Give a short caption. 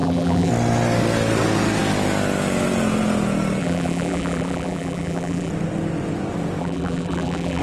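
Large bus's diesel engine and exhaust running loud in road traffic.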